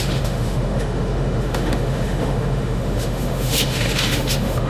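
A few soft rustles of book pages being leafed through, over a steady low room hum.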